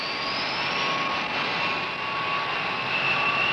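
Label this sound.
jet engine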